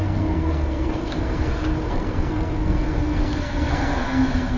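A motor vehicle's engine humming steadily, its pitch dropping slightly near the end, over a constant low rumble.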